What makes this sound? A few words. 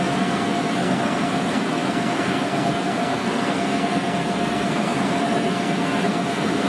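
bale press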